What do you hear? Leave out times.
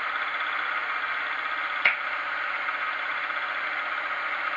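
Milling machine running a fly cutter through a brass gear blank as the table feeds slowly.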